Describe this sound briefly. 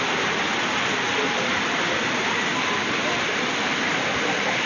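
Steady rushing of muddy floodwater pouring down concrete steps and across a flooded yard, mixed with heavy rain falling.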